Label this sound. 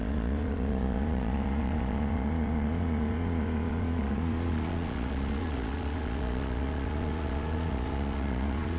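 ATV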